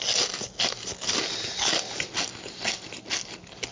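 Close-miked chewing of a crispy battered fried shrimp: the fried coating crunching and crackling in the mouth in many quick, irregular crackles.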